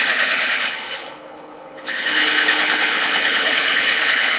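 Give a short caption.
A Record Power wood lathe spinning a very large wooden blank while a gouge cuts across its face: a continuous hissing cut over the running lathe, broken by a few short dips.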